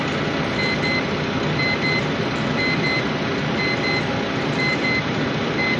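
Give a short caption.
Volvo FH12's 12-litre diesel engine idling steadily at about 635 rpm, heard from inside the cab.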